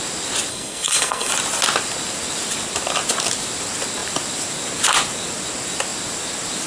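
Crackly rustles of a brown paper bag and loose papers, with scuffs on the tatami mat, as a mother cat and kitten wrestle on them. The rustles come in a few short bursts, the loudest about four and a half seconds in, over a steady faint hiss.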